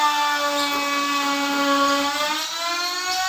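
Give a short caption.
A motor whining.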